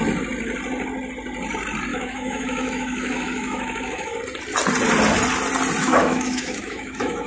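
Kubota skid steer loader's diesel engine running under load, with a steady hum from the machine. About four seconds in, a louder rushing clatter of rocks and dirt pouring from the raised bucket lasts a second or two.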